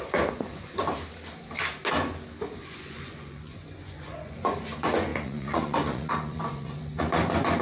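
Wooden spoon stirring beef fry in a stainless steel pot, knocking and scraping against the pot's sides: scattered knocks, then a quick run of knocks near the end.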